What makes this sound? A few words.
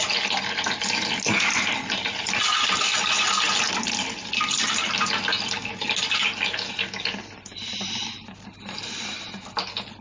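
draining liquid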